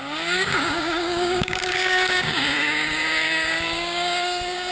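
Ice-racing car's engine revving hard as the car slides past close by: the pitch climbs steeply, wavers, dips briefly, then holds steady at high revs. A sharp knock comes just under one and a half seconds in.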